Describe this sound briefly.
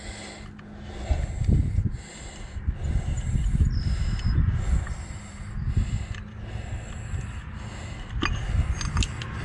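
Irregular metal clicks and knocks from a socket wrench, bolts and parts as a tractor's PTO stub shaft is unbolted and pulled out of its housing, over a low rumble.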